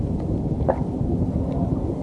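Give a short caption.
Steady low rumble of wind and water around a small wooden outrigger fishing boat at sea, with a faint steady hum underneath.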